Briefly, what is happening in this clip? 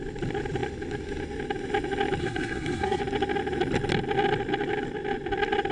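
City road traffic heard from a moving bicycle.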